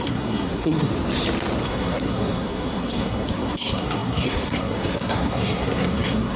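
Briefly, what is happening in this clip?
Close, crisp crackling and crunching of bacon-flavoured potato chip strips being eaten and handled, with three sharper cracks.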